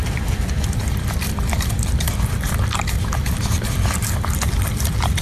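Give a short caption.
Golden retriever lapping corn soup from a hand-held cup: many quick, wet licks and clicks scattered throughout, over a steady low rumble.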